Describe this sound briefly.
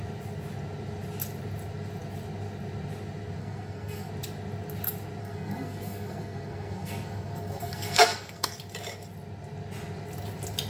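Knife and fork clinking and scraping on a ceramic plate while cutting steak, with sharp clinks scattered through.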